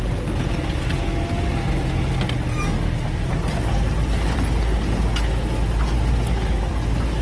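Off-road vehicle's engine running steadily at low speed over a rough forest track, heard from inside the cab, with scattered clicks and knocks from the bouncing vehicle.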